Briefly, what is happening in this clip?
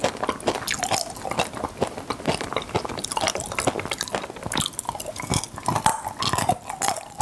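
Close-miked chewing of popping-candy chocolate, with a dense, continuous crackle of tiny pops from the candy bursting in the mouth.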